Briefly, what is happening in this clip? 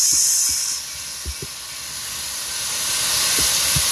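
Nickel Plate Road 765, a 2-8-4 Berkshire steam locomotive, rolling in slowly with steam hissing from its open cylinder cocks.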